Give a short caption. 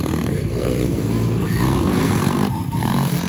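Motocross dirt bike engines running and revving, their pitch rising and falling repeatedly as the throttle opens and closes.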